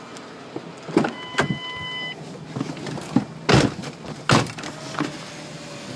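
A car's warning chime beeps steadily for about a second, then two loud thumps a little under a second apart as the car door is shut.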